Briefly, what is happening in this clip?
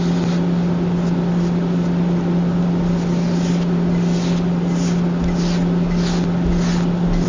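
A paintbrush sweeping powdered gym chalk across a flat stone mortar.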